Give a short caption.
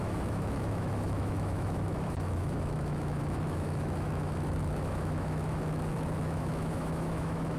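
Motorcycle engine running at a steady cruise under heavy wind rush on the microphone.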